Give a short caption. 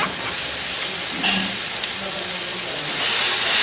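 Ground pork sizzling in a hot aluminium wok.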